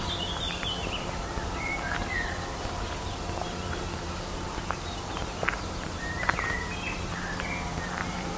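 Woodland songbirds singing short chirping phrases, near the start and again in the second half, with scattered footsteps on a dirt forest path.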